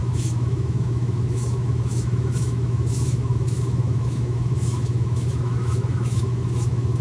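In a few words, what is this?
safety razor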